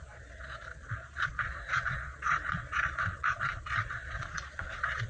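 Paper rustling and scraping as the pages of a spiral-bound sketchbook are handled and leafed through: faint, irregular crackles and soft clicks, busiest in the middle stretch.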